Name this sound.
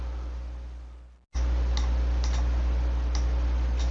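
computer mouse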